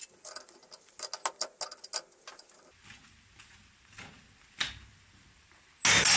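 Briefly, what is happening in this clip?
Metal clinks and knocks of tools and engine parts being handled on a cylinder head during camshaft fitting.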